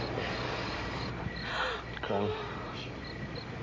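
Crickets chirping steadily, about three chirps a second. About two seconds in, a woman in labour draws a breath and gives a short moan that falls in pitch.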